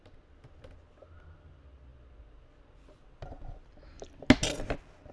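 A few light computer keyboard taps and mouse clicks, then a louder, sharper clatter about four seconds in.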